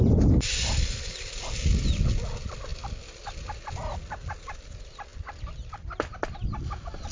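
Chickens clucking in many short, repeated calls, over a low rumble.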